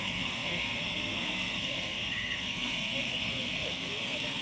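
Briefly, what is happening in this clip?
A Bell 505 helicopter's Safran Arrius 2R turboshaft spooling up on the ground. Its high turbine whine rises steadily in pitch while the main rotor speeds up.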